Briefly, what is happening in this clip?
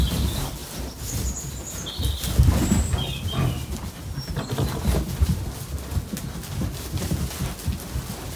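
Zwartbles rams jostling and trampling in straw bedding, with many dull thuds and knocks of hooves and bodies as they fight out a pecking order.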